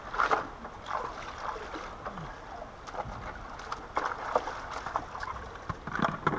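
A plastic gold pan of creek gravel shaken and swirled under shallow water: water sloshing and swishing in irregular pulses, with stones clicking against each other and the pan.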